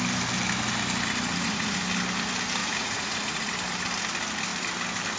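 Heavy rain and wind: a steady hiss of rain, with water pouring from a roof gutter spout. A steady low engine hum runs underneath and fades a little partway through.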